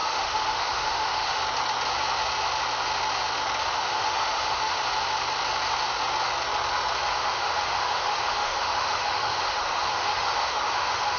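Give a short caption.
Electric hydraulic pump of an RC truck-mounted Palfinger loader crane, whirring steadily as the crane's boom is raised and telescoped out.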